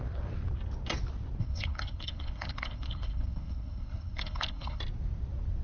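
Daisen Shotokan baitcasting reel and rod after a cast: one sharp click about half a second in, then a string of light, irregular clicks and ticks as the stick bait is worked on the surface.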